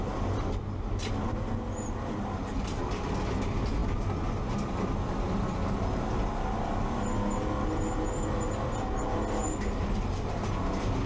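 BMW E30 325i's 2.5-litre inline-six running at speed, heard from inside the caged cabin with steady road and tyre noise. A few sharp knocks come through, once early and once near the end.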